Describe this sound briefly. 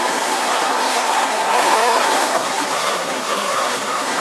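Harbour water rushing and splashing along the hull of a moving sightseeing ship, with wind buffeting the microphone and passengers' voices faintly in the background.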